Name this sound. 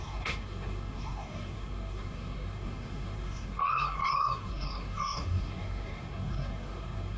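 animal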